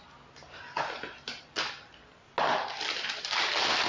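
A plastic piping bag of whipped cream crinkling as it is handled and squeezed. A few short crackles come in the first two seconds, then a longer continuous rustle from about two and a half seconds in.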